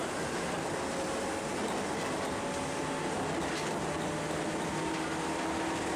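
Electric train running, heard from inside the car: a steady rumble of wheels on rail. Over it sit several steady humming tones that shift in pitch partway through, with a couple of faint clicks.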